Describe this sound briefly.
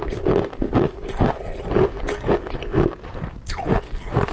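Close-up crunching and chewing of frozen crushed ice, a dense run of crackly bites, with a metal spoon scraping ice from a plastic tub now and then.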